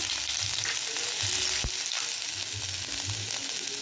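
Cumin seeds frying in hot oil in a kadai, a steady sizzling hiss with scattered small crackles as the seeds pop.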